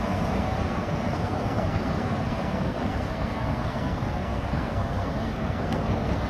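Steady wind noise on the microphone: an even, rumbling rush with no distinct events in it.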